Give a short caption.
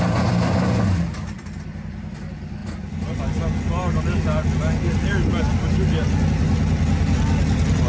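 Late model race car's V8 engine running with an uneven, pulsing beat.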